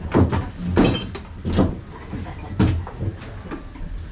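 A run of sharp knocks and thumps, about half a dozen in the first three seconds, then quieter.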